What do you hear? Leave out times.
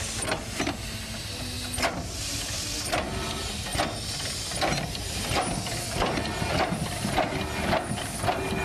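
Replica Fardier du Cugnot steam carriage hissing steam as it gets under way, with a quick, fairly regular run of sharp knocks and clatter from its two-cylinder steam engine and drive.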